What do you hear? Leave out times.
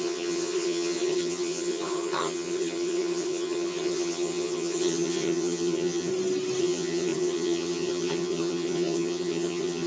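Long beans and tofu sizzling in a hot wok: a steady hiss, with a steady hum beneath it and a few faint clicks.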